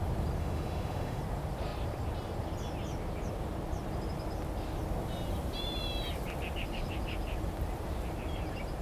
Near the airport, The plane landed, The plane was flying through, Zoom H2n MS+XY